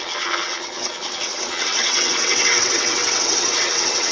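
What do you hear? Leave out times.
Consul Maré CWL75 top-loading washing machine in its spin cycle, the tub spinning with a steady rushing whir.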